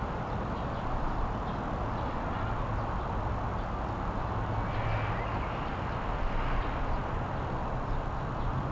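Outdoor nature ambience: a steady rushing noise that swells a little now and then, with faint short bird calls about halfway through.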